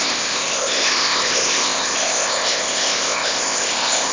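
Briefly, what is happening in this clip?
Karcher K3 electric pressure washer running and spraying car shampoo through its foam nozzle lance.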